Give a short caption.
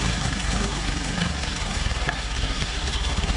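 Denyo GE-550 generator's small Robin engine running under a light-bulb load.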